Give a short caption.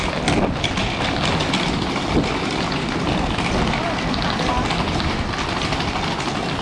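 Steady street noise heard while walking along a pedestrian shopping street, with indistinct voices of passers-by.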